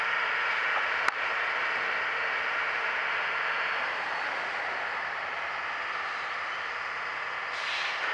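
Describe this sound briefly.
Engines of heavy rail equipment running steadily with a whining note.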